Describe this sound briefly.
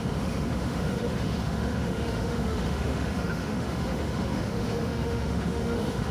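Self-propelled potato harvester and tractor running while lifting potatoes: steady heavy engine noise with a hum whose pitch shifts a few times.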